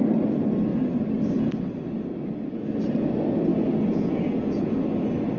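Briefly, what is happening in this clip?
Flight Deck, a B&M inverted roller coaster, with its train running the course on a test run.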